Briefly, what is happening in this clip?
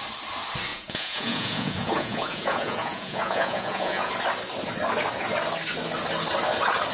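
CNC plasma cutter torch cutting 3/16-inch steel plate.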